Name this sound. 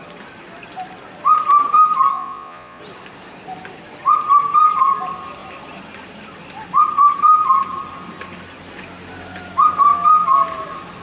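bird call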